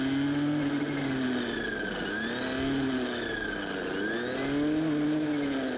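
Gas string trimmer fitted with a chainsaw-tooth metal brush blade, its small engine running at high revs; the engine pitch sags twice and picks back up as the blade takes load cutting into saplings.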